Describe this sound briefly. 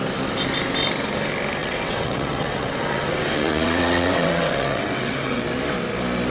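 Vespa scooter engine running under way, heard from the rider's seat with wind rush on the microphone.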